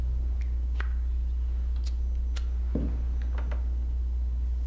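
A steady low hum with a few faint clicks and taps scattered through it.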